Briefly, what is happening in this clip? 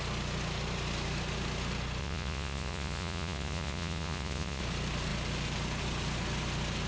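Woodland Mills HM126 portable band sawmill's 14 hp gasoline engine running under load as the band blade cuts through a cedar log.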